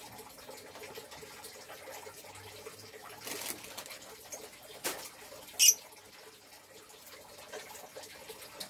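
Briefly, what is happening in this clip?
Caged lovebirds giving short, sharp, high chirps, about half a dozen spread out, over a steady hiss.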